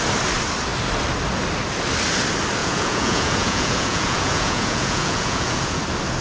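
Ocean swell surging and washing over a rock ledge in a steady rush of white water, a little louder about two seconds in.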